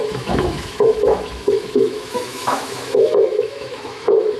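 A spoon stirring onion, green chillies and tomato frying in oil for a dal tadka, knocking and scraping against the pot in short, uneven strokes about twice a second.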